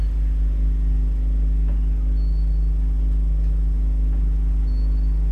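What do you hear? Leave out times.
Scania N230UD double-decker bus's five-cylinder diesel engine idling steadily, a low drone heard from the upper deck.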